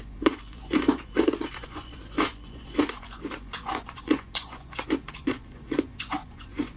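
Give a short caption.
A person biting into and chewing a slab of freezer frost close to the microphone.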